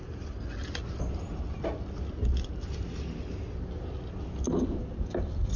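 A few sharp clicks and light knocks from hand-picking sweet peppers among the leaves of potted plants, over a low steady rumble. The loudest knock comes about three-quarters of the way in.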